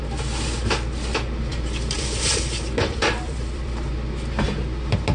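A cardboard tube of refrigerated canned biscuits being worked open by hand: scraping and rubbing on the tube, a pair of sharp knocks around the middle and a quick run of knocks near the end, while the can still won't pop.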